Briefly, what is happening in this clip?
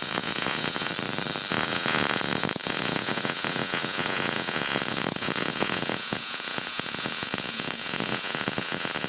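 Electric welding arc laying a continuous bead on a steel bracket: a loud, steady crackling hiss.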